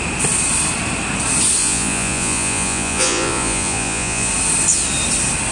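PE stretch film machine running: a steady mechanical rumble and hiss with a constant high whine, broken by a few sharp clicks.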